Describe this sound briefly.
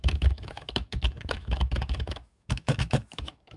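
Fast typing on a computer keyboard: a dense, irregular stream of key clicks from both hands, broken by a few brief pauses.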